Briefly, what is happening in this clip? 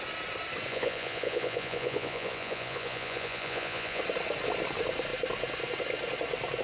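Handheld drill running a mixing paddle through a bucket of water-based epoxy primer at moderate speed.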